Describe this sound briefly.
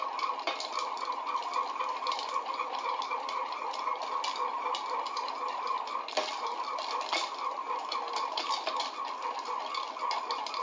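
Ice cubes clinking and rattling against a glass mixing glass as a long bar spoon stirs a cocktail in a steady, fast rhythm. The stirring chills and dilutes the drink.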